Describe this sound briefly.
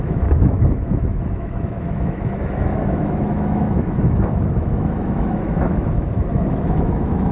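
Rental go-kart driven around a track, heard from on board: its motor's note rises and falls with the throttle over a steady rush of noise.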